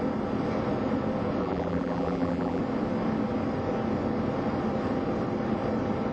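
Loud, steady machinery drone of an icebreaker's deck gear, an even noise with several steady hum tones through it. A brief high squeak sounds just after the start.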